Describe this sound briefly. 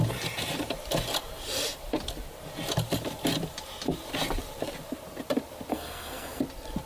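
Scattered clicks, taps and rattles of hands working on the fuel tank and its cable ties inside an RC boat hull, freeing the tank.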